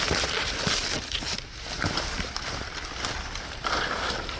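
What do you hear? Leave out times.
Rustling and crackling of dry leaves and brush underfoot, with scattered clicks.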